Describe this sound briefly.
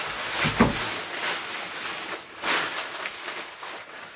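A sharp click or knock.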